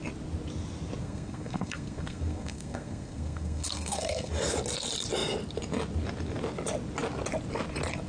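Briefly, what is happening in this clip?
Close-miked chewing and crunching of fried Filipino street food, with many small wet mouth clicks.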